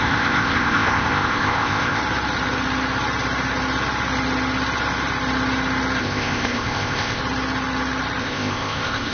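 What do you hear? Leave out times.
Zetor tractor's diesel engine running steadily, heard close to its upright exhaust pipe.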